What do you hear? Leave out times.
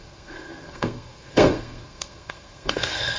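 A few sharp clicks and knocks of makeup items being handled while an eyeshadow palette compact is picked up.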